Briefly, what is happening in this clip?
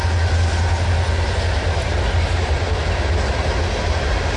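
Freight train of boxcars and tank cars rolling past: a steady, loud low rumble.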